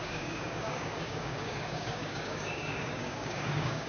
Santiago de Cuba, street corner, San Geronimo and Mariano Corona